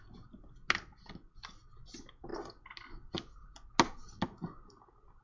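Kraft paper envelope being pressed flat and its fold creased with a bone folder: irregular paper rustles, scrapes and small clicks, with metal bangle bracelets clinking, the sharpest click a little over three and a half seconds in.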